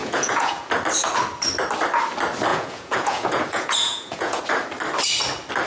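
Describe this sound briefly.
Table tennis rally: the celluloid-style ball clicks sharply off the rubber bats and the tabletop in quick succession.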